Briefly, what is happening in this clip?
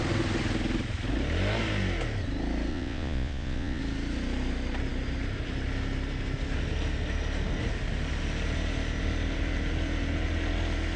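Honda CRF250L dual-sport motorcycle's single-cylinder four-stroke engine running steadily under way.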